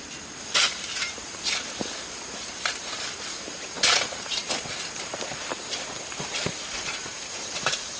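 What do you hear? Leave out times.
Shovel blade striking and chopping into loose soil as the mound is shaped.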